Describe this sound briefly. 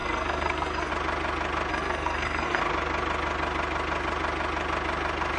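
Small electric motor and gears of a homemade toy tractor running at a steady speed.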